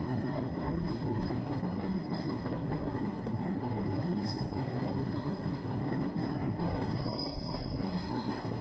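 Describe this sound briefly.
JR West 415 series 800-subseries electric train pulling in over the station approach tracks, wheels clattering over rail joints and points and squealing intermittently on the curves.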